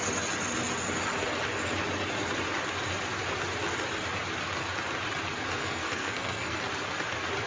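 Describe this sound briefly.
H0-scale model freight train rolling along its track: a steady, even rushing noise of many small metal wheels on the rails, slowly growing fainter as the train draws away.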